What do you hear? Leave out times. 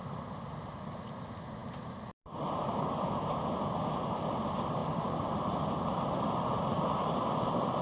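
Steady rumbling noise of an inland cargo ship pushing through drifting ice floes, the engine and the ice churning along the hull.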